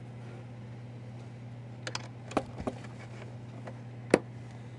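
A steady low electrical hum with a few sharp clicks and taps of small parts and tools being handled over an open radio chassis, the loudest click about four seconds in.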